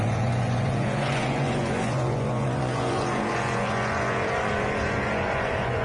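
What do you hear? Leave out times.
The 400 cubic-inch small-block V8 of a 1976 Chevy Vega drag car running loud.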